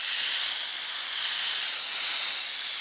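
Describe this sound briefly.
Pressure pot sandblaster blasting dry sand from its nozzle onto a rusty brake drum: a loud, steady hiss of compressed air and grit.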